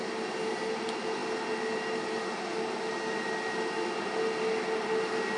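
Airbus A350-900's Rolls-Royce Trent XWB jet engines running at taxi power: a steady rushing noise with a steady hum and a thinner high whine over it.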